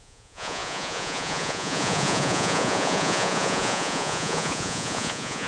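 Ocean surf breaking on a rocky shore, a steady rushing wash that starts suddenly about half a second in and swells over the next two seconds.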